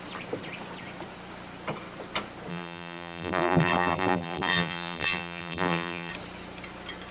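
Metal rattling about halfway through, then four short sharp clanks, as a latch and gear are worked by hand at the side of a semi truck's cab.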